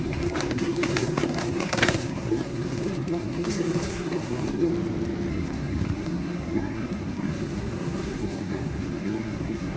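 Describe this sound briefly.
Steady low rumble of a shopping cart being pushed along a tiled supermarket aisle.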